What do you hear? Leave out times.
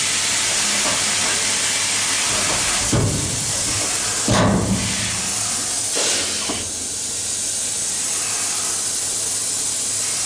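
Steady hiss of compressed air from a pneumatic tool and its air hose, swelling and easing, over a low hum, with a few sharp metallic knocks.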